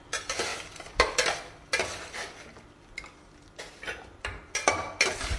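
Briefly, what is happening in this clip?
A metal ladle clinking, knocking and scraping against a steel pot in many short, irregular strikes, as boiled cauliflower florets are scooped out.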